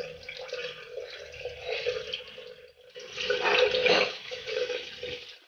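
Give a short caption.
Tap water running into a plastic colander in a sink while raw fish slices are rinsed and turned by hand.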